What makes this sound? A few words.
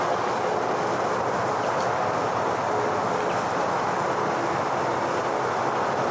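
insects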